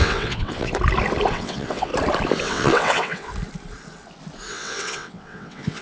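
Shallow river water sloshing and gurgling around a hooked trout being played on a fly rod, with scattered light clicks and knocks. It eases off for a moment just past the middle.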